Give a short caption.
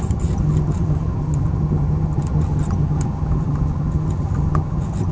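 Car driving at low speed, heard from inside the cabin: a steady low rumble of engine and tyres on a rough track, with scattered light clicks and knocks.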